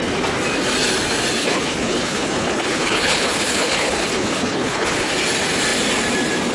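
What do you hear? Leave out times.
Container freight train rolling steadily past, its wagon wheels clattering over the rails, with a faint wheel squeal now and then.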